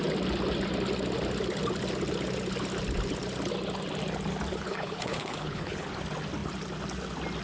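Electric trolling motor driving a canoe, a steady low hum under the rush and trickle of water along the hull.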